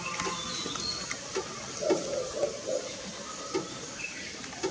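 Common green magpie pecking and tugging at a plastic food packet: irregular crinkling of the plastic and sharp taps of the bill, a few to a second.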